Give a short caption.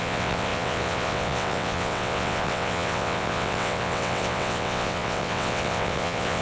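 A narrow-gauge freight train's cars rolling past on the rails, a steady, even noise with no single knock standing out.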